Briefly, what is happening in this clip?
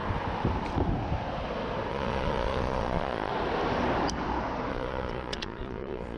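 Wind noise on the microphone of a camera on a moving bicycle, with road traffic passing alongside and a few brief clicks.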